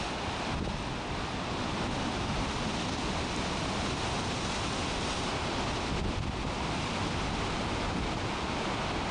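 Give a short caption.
Heavy surf breaking and churning against a rocky shore, a continuous rush of waves and foam.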